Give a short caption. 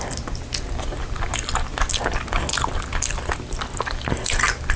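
Close-miked ASMR eating: two people chewing and biting mouthfuls of rice and curry eaten by hand, with many irregular sharp clicks.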